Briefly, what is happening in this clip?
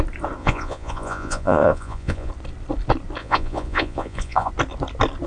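A person biting and chewing a Korean dessert, with crunchy bites and many small clicks and smacks from the mouth.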